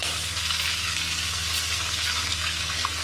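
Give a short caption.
Shrimp deep-frying in hot oil in a wok: a steady sizzle with a few sharp clicks or pops scattered through it and a steady low hum underneath.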